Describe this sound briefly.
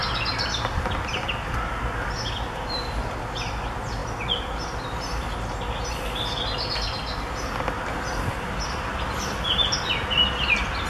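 Songbirds singing, many short chirps and trills overlapping, over a steady low background hum.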